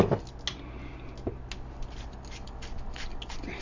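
Scattered light clicks and taps of a metal spoon and containers against a ceramic bowl and countertop while a salad dressing is adjusted and stirred. The strokes come irregularly, several a second.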